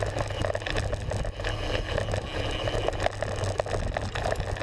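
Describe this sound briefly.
Mountain bike riding fast down a rough gravel trail: tyres crunching over loose stones and the bike rattling continuously, over a steady low rumble.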